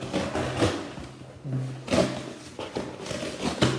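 Cardboard shipping box being cut and torn open by hand, with crackling and ripping cardboard and a few louder rips.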